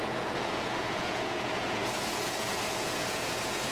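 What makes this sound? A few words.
spray gun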